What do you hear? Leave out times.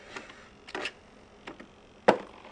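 Hands handling an RC model airplane's airframe and reaching into its cockpit to switch it on, giving a few sharp clicks and knocks.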